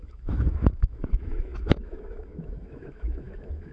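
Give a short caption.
Water sloshing and gurgling as heard through a GoPro's underwater housing, with many irregular knocks and low thumps as the camera is handled in the current.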